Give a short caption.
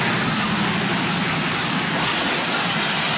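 A car being driven: steady engine and road noise.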